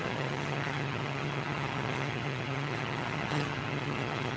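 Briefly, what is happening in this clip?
Fire engine's diesel engine idling steadily, a low, even hum.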